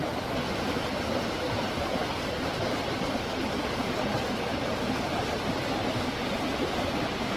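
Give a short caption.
Steady rushing of a mountain stream's running water.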